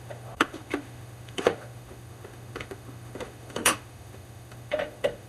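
Irregular sharp metal clicks, about eight in six seconds and some in quick pairs, as a small wrench works a nut on an RV stabilization jack.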